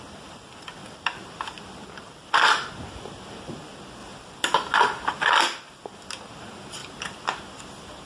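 Handling noise from a LEGO brick model rifle being turned over in the hand: scattered light plastic clicks and rattles, with a brief louder rattle about two and a half seconds in and a cluster of louder ones between four and a half and five and a half seconds in.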